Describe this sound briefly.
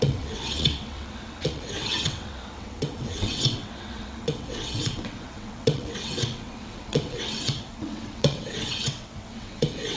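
Steel blade of a Kai Shun kitchen knife drawn again and again across the unglazed ceramic ring on the bottom of a mug.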